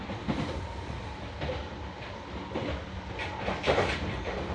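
Meitetsu 6500 series electric train running at speed, heard inside the passenger car: a steady rumble of the wheels on the rails with clatter and a few louder knocks and rattles about three and a half to four seconds in.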